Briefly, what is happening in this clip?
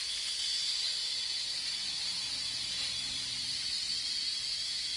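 Micro RC helicopter's small electric motors and rotor blades whining steadily at a high pitch as it flies and hovers.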